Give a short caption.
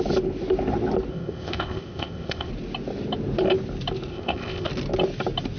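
Car interior while driving slowly: a low steady rumble with many short clicks and ticks scattered through it.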